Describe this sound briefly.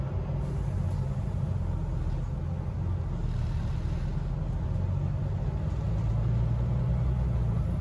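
Volvo B9TL double-decker bus's six-cylinder diesel engine running, heard from inside the lower deck as a steady low rumble with road noise.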